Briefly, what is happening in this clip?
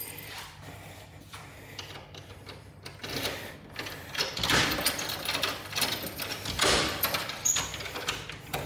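Keys jangling and a lever-handle door lock clicking and rattling as a key is worked in the lock. A string of sharp clicks.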